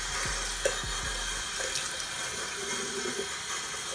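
Bathroom tap running steadily into a sink, with a light knock about half a second in.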